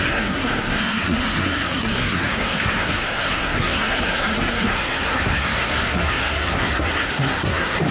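Steady rush of running water, with a few light knocks near the end.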